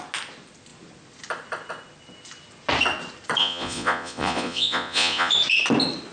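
Table tennis rally: a celluloid ball clicking off bats and the table in quick, irregular strokes. It grows busier and louder from about three seconds in and stops about six seconds in.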